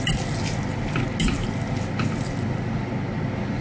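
Noodles in sauce being stirred in a stainless steel pot: soft wet squelching with a few light clicks of the utensil against the pot, the loudest about one and a half seconds in, over the steady hum of a kitchen fan.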